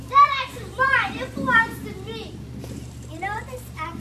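A child's voice yelling a short line at high pitch, followed by a little more child speech.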